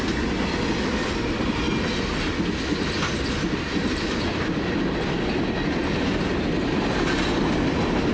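Freight cars of a fast-moving Norfolk Southern freight train rolling past close by: a loud, steady rumble of wheels on rail, with faint short high squeaks now and then.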